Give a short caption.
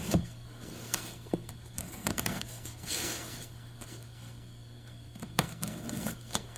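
Packing tape on a cardboard shipping box being slit with a pointed blade.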